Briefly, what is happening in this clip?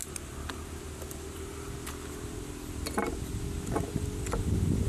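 Garlic cloves and chili peppers dropped by hand into a stone mortar: a few scattered light taps and clicks.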